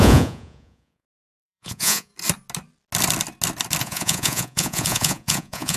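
A short, deep whoosh-like hit opens, then a pause. About two seconds in come a few single typewriter keystrokes, followed by a fast run of mechanical typewriter key clacks with brief gaps.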